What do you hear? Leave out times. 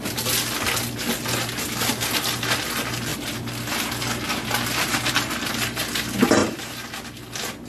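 Plastic freezer bag crinkling and rustling as it is handled and worked.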